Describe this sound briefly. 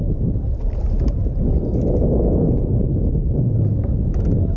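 Wind buffeting the microphone as a steady low rumble, with water sloshing against a boat hull.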